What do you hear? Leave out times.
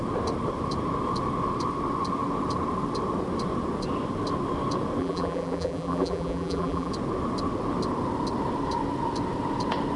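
A steady mechanical rumble, like a running vehicle.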